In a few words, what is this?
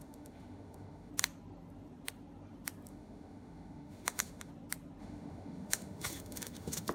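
remote control buttons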